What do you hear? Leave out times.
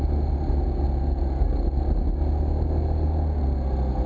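A scooter being ridden slowly through city streets: its motor running under road and wind rumble on the action camera's microphone.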